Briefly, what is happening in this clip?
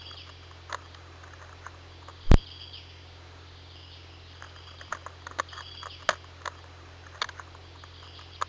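Plastic packaging being handled: a clear plastic bag and a clear plastic blister box crinkle and rustle.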